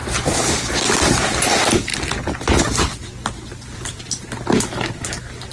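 Handling of a tote bag and its shoulder strap with metal snap-hook clasps: soft rustling, with three sharp clicks, at the start, about two and a half seconds in and about four and a half seconds in.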